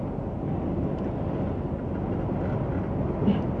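Steady road and engine noise of a car driving at motorway speed, an even low rumble with no breaks.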